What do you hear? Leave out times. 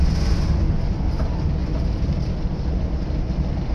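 Cabin noise of a Scania L94UB single-deck bus with a Wright Solar body on the move.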